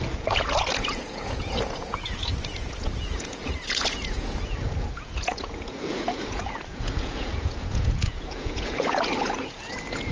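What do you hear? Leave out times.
Lake water splashing, sloshing and dripping as a wet gill net is hauled by hand out of the shallows, in irregular bursts.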